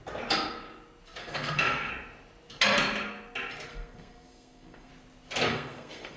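Heavy round steel pressure hatch being unlatched and swung open: a series of about five metal clunks and scrapes, each dying away with a short ring.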